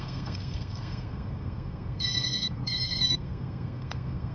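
Mobile phone ringing with a trilling double-ring tone: one ring just ending at the start and another about two seconds in, over a low steady hum, with a faint click near the end.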